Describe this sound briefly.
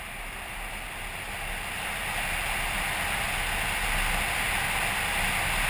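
Multiplex Xeno RC plane's electric motor and propeller, heard close from on board: a steady whine that steps up and down with the throttle.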